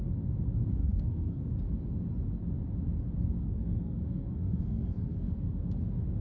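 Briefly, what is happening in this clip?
Steady low rumble of a moving vehicle, even in level throughout.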